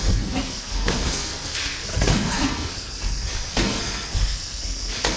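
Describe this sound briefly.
Boxing gloves landing in a string of irregular thuds and smacks during sparring, punches hitting gloves, guard and body.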